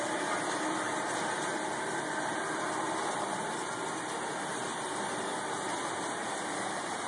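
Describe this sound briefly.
Steady running hum of a G scale model train on an overhead track, mixed with the even background noise of a supermarket.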